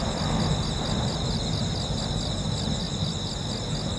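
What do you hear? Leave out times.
Night insects chirring steadily in a high, pulsing chorus over a low background rumble.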